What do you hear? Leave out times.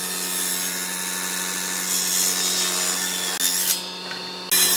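Table saw on an old combination woodworking machine running with a steady motor hum while it rips pine boards, the cutting noise starting and stopping several times.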